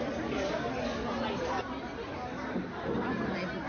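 Background chatter of many diners talking at once in a busy restaurant dining room.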